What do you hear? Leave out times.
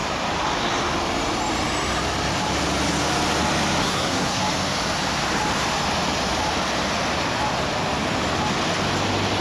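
Road traffic passing through an intersection: cars and a box truck driving by, their tyres hissing on wet pavement over a low engine hum that swells and fades as each vehicle passes.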